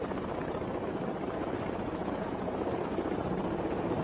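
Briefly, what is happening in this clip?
Helicopter in flight: a steady rotor and engine sound with a thin high whine over it, slowly growing louder.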